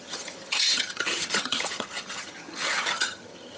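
A sealed cardboard playing-card tuck box being opened by hand: a sharp paper rip about half a second in, then a click and softer rustling of card and paper as the deck comes out.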